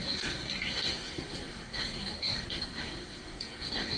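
Wire whisk beating raw eggs in a ceramic bowl: faint, irregular clicks of the whisk against the bowl with wet sloshing of the egg.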